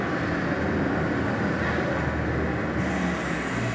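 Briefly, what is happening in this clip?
Steady city street traffic noise, cars and other vehicles going by with a low rumble that swells and fades, on the soundtrack of a film played back in a hall.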